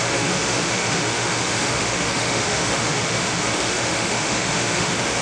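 Steady, even hiss of aquarium water circulation and equipment, with a faint low hum, unchanging throughout.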